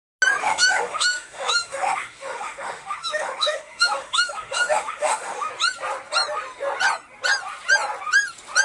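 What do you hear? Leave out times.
Dogs barking and yelping.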